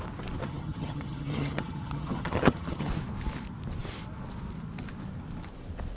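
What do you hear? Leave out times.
Footsteps of a person walking on a concrete sidewalk, heard through a GoPro mounted at the walker's hip, over a steady low rumble of mount and clothing noise.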